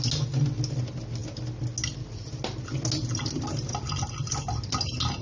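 Water dripping and trickling from a plastic colander of rinsed mung bean sprouts into a stainless steel sink as it is tilted to drain, with scattered light clicks and taps. A steady low hum runs underneath.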